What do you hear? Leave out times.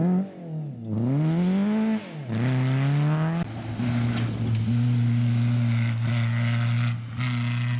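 Rally car engines revving hard through a loose dirt corner, the pitch climbing and dropping sharply again and again with gear changes and lifts off the throttle, as several cars pass in turn.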